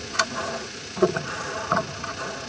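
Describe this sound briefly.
Light plastic clicks, about six at uneven intervals, as Hama fuse beads are set onto the pegs of a plastic pegboard.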